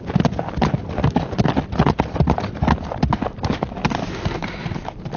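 Horse hoofbeats at a quick pace, a fast run of clip-clop strikes that grows fainter near the end as the horse moves away.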